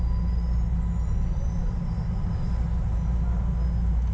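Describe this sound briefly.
Toronto subway train running through the tunnel: a steady low rumble with a faint steady whine.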